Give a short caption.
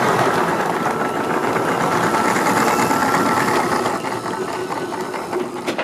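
OO-gauge model train running on sectional track: a small electric motor whirring with a thin steady whine over the clatter of wheels on rail.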